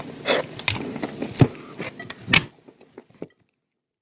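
Mouth-close crunching of edible chalk coated in cream: a handful of short, sharp crunches while chewing, then the sound cuts off abruptly about two and a half seconds in.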